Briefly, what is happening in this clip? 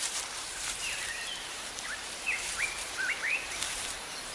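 A quiet outdoor ambience with a faint hiss.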